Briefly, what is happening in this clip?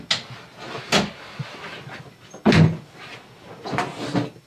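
Household handling sounds: a series of sharp knocks and clicks from doors and cupboards being opened and shut, about eight in all.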